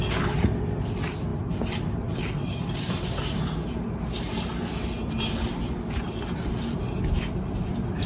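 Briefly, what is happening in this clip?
Silicone spatula scraping and folding thick cookie dough against a stainless steel mixing bowl: faint, irregular rubbing and scraping strokes with a few sharper clicks. This is flour and cocoa being worked into creamed butter and sugar for red velvet cookie dough.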